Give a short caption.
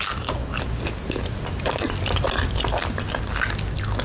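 A person biting into a fudgy chocolate brownie and chewing it, with many small irregular mouth clicks.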